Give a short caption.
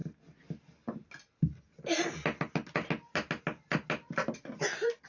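Rolling pin knocking and clacking on a wooden board as dough is rolled out.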